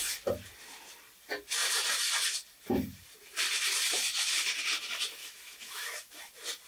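Crumpled kitchen towel rubbed over a wet oil-painted canvas in several scrubbing passes of about a second each, softening the brush lines in the sky and lifting off paint. A short low bump about three seconds in.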